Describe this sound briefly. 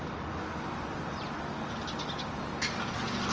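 Steady low hum of outdoor urban background noise, with a few faint, scattered chirps from house sparrows in a bush.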